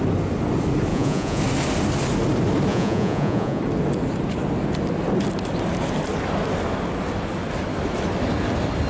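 Slow freight train rolling across a steel-girder railroad bridge, heard from underneath and beside it: a steady, loud rumble of the cars and wheels on the rails, with a few clanks in the middle.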